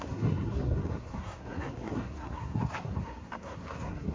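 A dog close by making small whimpering sounds over an irregular low rumble.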